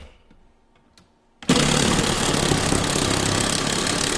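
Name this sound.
reciprocating saw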